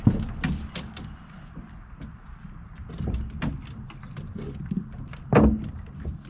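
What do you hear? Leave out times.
A small boat's outboard motor running at low speed.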